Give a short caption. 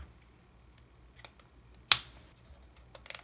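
Scattered sharp clicks and taps of a Yashica T4 compact camera's plastic body being handled and small screws being set down on a desk, about seven in all.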